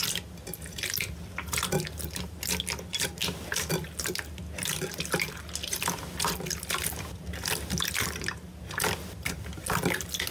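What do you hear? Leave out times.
Slime being pressed and squished by hand, giving sticky popping and crackling clicks.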